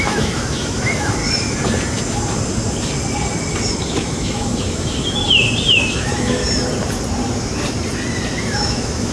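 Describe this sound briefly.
Outdoor ambience.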